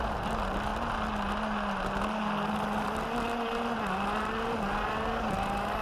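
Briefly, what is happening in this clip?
Racing kart engines at high revs, heard onboard: the kart's own engine dropping in pitch into each corner and climbing again on the straights.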